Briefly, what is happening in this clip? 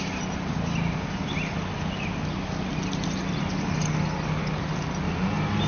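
A mare and her two-day-old foal moving about on grass: soft hoof steps over a steady low hum.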